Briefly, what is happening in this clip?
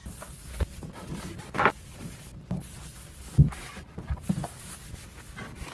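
A cloth rubbing over bare wood boards, with scattered handling knocks.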